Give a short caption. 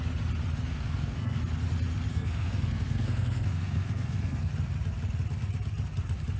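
Single-cylinder engine of a 1999 Honda Titan motorcycle, a Titan 150 engine stroked out to 273 cc, running steadily at a constant engine speed through an aftermarket KS Racing exhaust muffler.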